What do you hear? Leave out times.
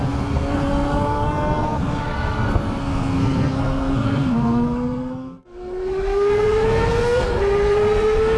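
Kawasaki ZX6R inline-four sportbike engine with a full Two Brothers exhaust, heard from on the bike, revving hard through the gears: the pitch climbs and drops back at each upshift.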